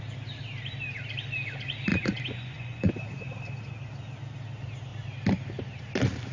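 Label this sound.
wild turkey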